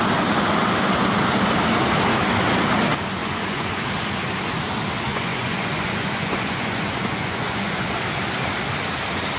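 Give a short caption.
Steady rushing of a mountain creek tumbling over small waterfalls and rocks.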